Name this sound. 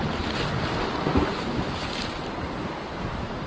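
sea waves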